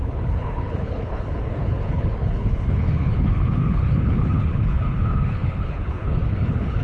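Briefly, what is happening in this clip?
Jet airliner engines spooling up for the takeoff roll.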